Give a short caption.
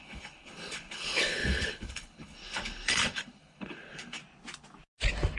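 Tempered steel knife blanks clicking, clinking and scraping against a steel bench vise while slight warps are bent out of them.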